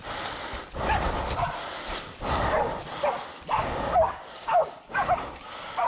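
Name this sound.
dog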